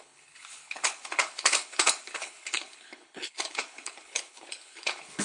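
Wooden hand screw clamp spun by its handles to wind the jaws along their threaded spindles: a fast, irregular clatter of wooden clicks and knocks, with a brief pause about three seconds in.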